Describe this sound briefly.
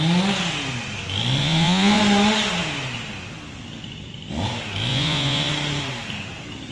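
A small engine revved over and over.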